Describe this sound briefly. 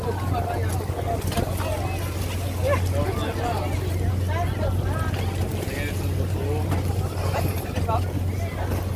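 A boat's engine running with a steady low drone, under the chatter of many people's voices.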